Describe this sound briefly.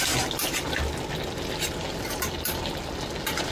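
A utensil stirring vegetables in a metal cooking pot: short, irregular bouts of scraping and clinking against the pot with pauses between, over a faint steady simmer.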